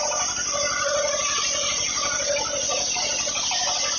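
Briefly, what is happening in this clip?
Large circular sawmill blade ripping a teak beam lengthwise.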